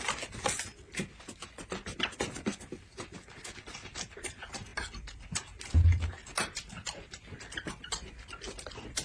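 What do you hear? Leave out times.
Mealtime eating sounds: biting and chewing a rolled coarse-grain pancake wrap, with the thin, dry pancake crackling as it is folded and chopsticks clicking against dishes, heard as many short, irregular crackles and clicks.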